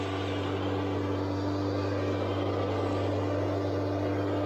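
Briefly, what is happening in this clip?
Backpack mist duster blower's small two-stroke engine running steadily, with the rush of air from its discharge pipe as it blows granular fertilizer.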